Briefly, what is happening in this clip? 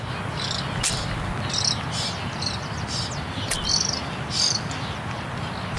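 Marine iguanas sneezing out salt from their nasal glands.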